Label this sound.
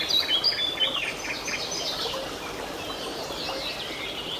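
birds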